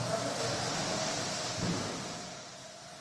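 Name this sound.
crowd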